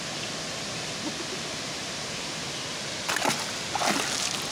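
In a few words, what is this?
fish splash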